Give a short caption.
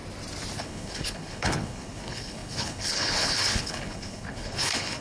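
Soft rustling of a polo shirt's fabric being pulled and dragged over a plastic embroidery hooping board, with a few light clicks and knocks.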